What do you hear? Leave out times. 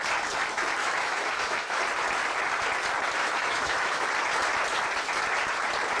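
A roomful of people applauding, a steady, dense clapping.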